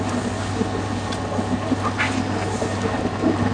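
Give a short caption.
Commercial dough-kneading machine running steadily, its motor humming as the hook churns a large batch of bread dough in the steel bowl, with a few light clicks.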